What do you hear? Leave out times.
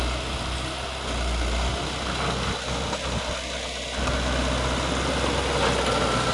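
Heavy diesel engine of earthmoving machinery running steadily under work, with a deep low hum and a few short dips in level.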